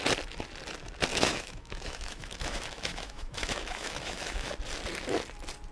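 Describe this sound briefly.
Plastic bags of packaged clothing crinkling and rustling as they are picked up and handled.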